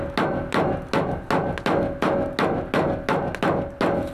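A hand-held metal meat pounder striking venison through plastic wrap on a pickup tailgate: about a dozen sharp, even blows, roughly three a second, each with a short ringing after it.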